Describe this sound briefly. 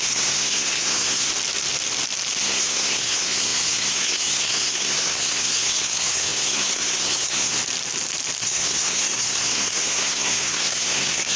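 Heavy rain pouring down steadily: an even, unbroken hiss of drops on the ground.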